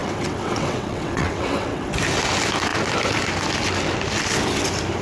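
Plastic bubble mailer crinkling and rustling as hands dig through it, with one sharp click about one and a half seconds in.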